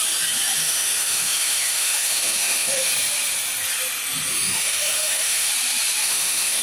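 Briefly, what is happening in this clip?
Handheld angle grinder grinding into a concrete wall panel.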